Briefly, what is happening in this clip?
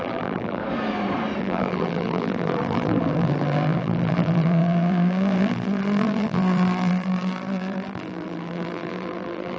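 Peugeot 9X8 Le Mans Hypercar's 2.6-litre twin-turbo V6 at racing speed, accelerating with its pitch climbing in steps through upshifts.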